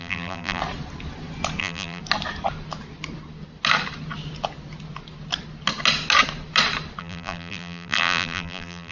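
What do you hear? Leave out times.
A monkey feeding itself yogurt: a plastic spoon clicking and scraping against a plastic yogurt cup and ceramic bowl in scattered sharp bursts, with chewing in between.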